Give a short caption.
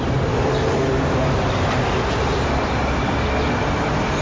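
Street ambience: a steady wash of traffic noise from passing motor vehicles.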